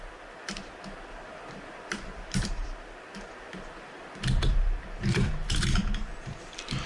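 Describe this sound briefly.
Small metal parts and hand tools clicking, tapping and knocking on a workbench while a Penn Senator 4/0 (113H) fishing reel is worked on by hand. The clicks come irregularly with short pauses.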